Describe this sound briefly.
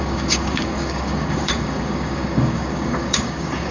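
Box wrench working the gear oil drain plug on a Yamaha Mio Aerox 155 scooter's transmission case: scattered single metal clicks and taps.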